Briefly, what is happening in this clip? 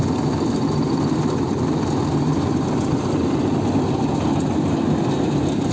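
Tractor-driven groundnut (peanut) cleaning machine running: the tractor's diesel engine and the working machine make one loud, steady mechanical noise.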